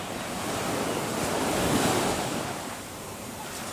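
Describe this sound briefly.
Surf on a sandy beach.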